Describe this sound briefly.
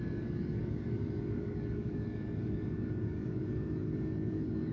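Airbus A330-300 cabin noise in the climb after takeoff, heard inside by the wing: the steady low rumble of its turbofan engines and the airflow, with a few steady whining tones over it.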